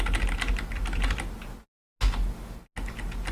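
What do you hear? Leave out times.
Computer keyboard keys pressed in quick succession, a rapid run of clicks broken by a few brief silences.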